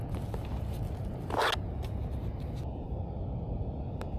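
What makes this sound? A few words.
zipper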